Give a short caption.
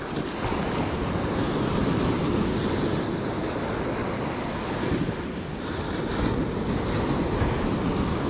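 Surf washing up and draining back on the shore, with wind buffeting the microphone; the rush swells and eases as waves come in.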